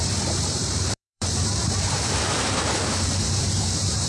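Steady rushing outdoor noise of wind on the microphone and sea at the shore, with a brief cut to silence about a second in.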